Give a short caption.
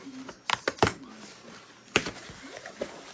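A package being opened by hand: the packaging handled and pulled open, with several sharp clicks and knocks.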